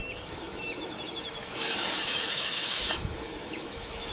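Small birds calling in quick runs of repeated high notes, one run about a second in and another near the end. In the middle comes the loudest sound, a hissing rush lasting just over a second.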